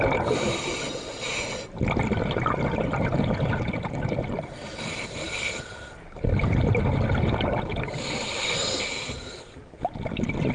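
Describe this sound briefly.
A scuba diver breathing through a regulator, recorded underwater.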